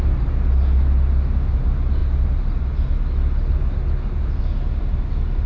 Dongcheng Rd., Dongshan Township - Under the railway track
Under the railway track, Traffic Sound, Birdsong sound, Trains traveling through, Hot weather
28 July, ~13:00